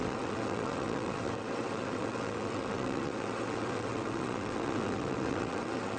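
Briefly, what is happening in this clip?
Tow boat's engine running steadily at high speed, over the constant rush of water and spray.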